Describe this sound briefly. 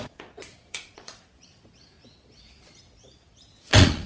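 Light clicks of small metal parts.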